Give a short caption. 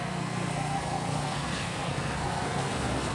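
Diesel engines of tour coaches running past on a hill-road bend, with road noise and a steady engine whine.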